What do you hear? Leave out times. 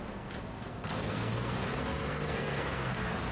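Street traffic.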